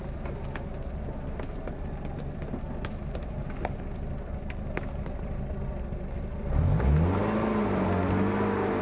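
UAZ-469 off-roader's engine running at low revs as it crawls through the forest, with scattered sharp clicks; about six seconds in it revs up, the pitch rising and then holding higher and louder as the vehicle comes past.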